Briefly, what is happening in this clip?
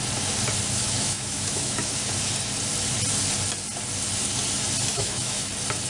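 Prawns and squid sizzling as they fry in a shallow sauce in a nonstick frying pan, stirred with a silicone spatula that scrapes and taps the pan now and then. A steady low hum runs underneath.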